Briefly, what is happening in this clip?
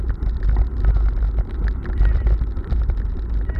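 Bicycle running fast over cobblestones: a continuous rattle and clatter of many small knocks from the bike and its mounted camera, over a heavy wind rumble on the microphone.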